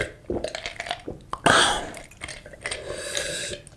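Close-miked gulping of a drink from a glass mug: a run of short swallows, then a louder, longer gulp about one and a half seconds in, followed by a softer drawn-out swallowing sound.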